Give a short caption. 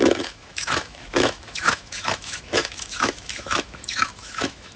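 Ice being bitten and chewed close to the microphone.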